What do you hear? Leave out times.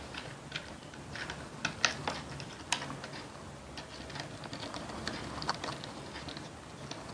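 Screwdriver tightening wires under the brass terminal screws of switches and sockets on a plastic extension board: faint, irregular small clicks and taps.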